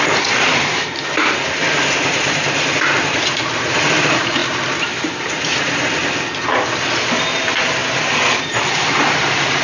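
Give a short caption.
Scattered clicks and knocks of hands working at an industrial sewing machine, threading and adjusting it and laying fabric on the table, over a steady low hum; the machine does not stitch.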